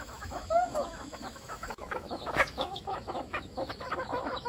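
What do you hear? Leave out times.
Chickens clucking, a string of short calls throughout, with scattered sharp taps among them.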